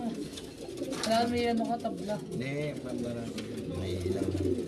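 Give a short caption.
Pigeons cooing repeatedly in a loft: the low, wavering courtship coo of a cock paired with a hen in a breeding pen at pairing time.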